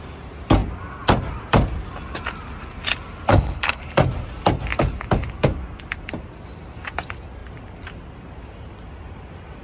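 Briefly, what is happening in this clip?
Car door trim panel being knocked into place by hand, its plastic clips snapping home.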